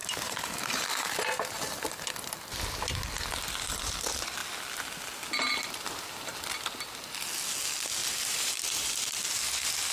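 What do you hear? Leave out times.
Fried rice sizzling in a hinged double-sided grill pan over a wood fire, with scattered crackles and clicks.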